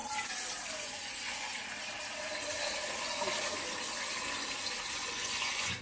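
Tap water running from a kitchen faucet into a small pot, splashing as the pot fills. The flow stops abruptly near the end.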